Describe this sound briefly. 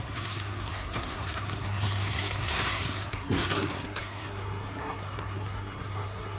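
Thin plastic wrapping being crinkled and crumpled by hand, with scattered sharp clicks and knocks from handling cardboard packaging, over a low steady hum.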